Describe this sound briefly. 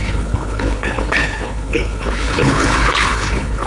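Close-miked chewing and crunching of crisp fried food, fried fritters and fried dried chilies, with irregular crackles and mouth noises.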